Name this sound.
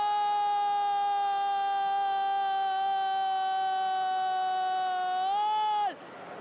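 commentator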